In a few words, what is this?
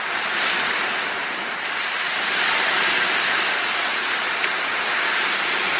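waves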